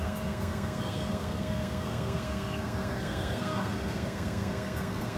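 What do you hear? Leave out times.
Steady low rumble with a constant hum from the kitchen's stoves and equipment, with occasional faint clinks.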